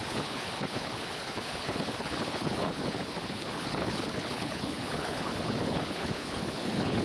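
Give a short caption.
Sea waves breaking and washing over shoreline rocks, a continuous rush of surf that swells and eases, with wind buffeting the microphone.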